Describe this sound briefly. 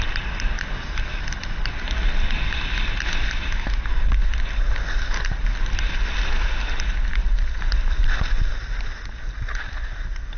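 Wind buffeting the camera's microphone during a fast downhill ride, with the steady hiss and scrape of edges sliding on packed snow. A few sharp knocks over bumps.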